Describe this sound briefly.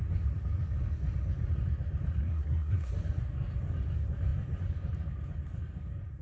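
Steady low rumble of a boat moving along the river.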